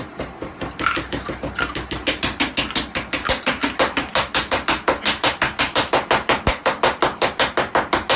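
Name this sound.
pounding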